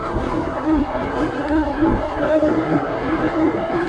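Ecotric 48V fat-tire e-bike riding at a steady speed: a constant whine from the bike, with low irregular rumbling thumps underneath.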